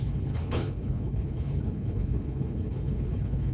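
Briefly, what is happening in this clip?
Commercial kitchen extractor hood fan running with a steady low rumble.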